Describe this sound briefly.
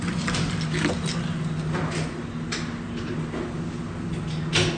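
A cabin key on a metal ring with a hard plastic tag jingling and clicking as it is picked up from a tray and handled.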